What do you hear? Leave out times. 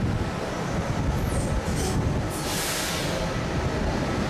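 Long Island Rail Road electric multiple-unit trains (M-7 and M-3 cars) moving along the platform: a steady rumble of wheels on rail.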